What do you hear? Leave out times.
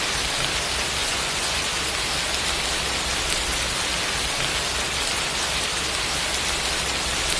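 Steady rain falling, an even hiss of many drops.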